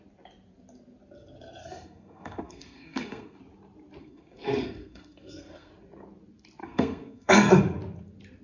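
Close-up drinking and eating sounds: sips and swallows of cola from glasses, breathy exhales, and short knocks of a glass and spoons on the table and steel plates. The loudest is a sharp knock about six and a half seconds in, followed at once by a longer breathy sound.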